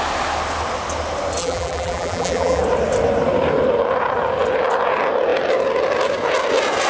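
An F-15 Eagle fighter's twin turbofan jet engines roar as it flies overhead. The noise grows louder about two and a half seconds in, and a harsh crackle sets in over the last couple of seconds as the jet passes.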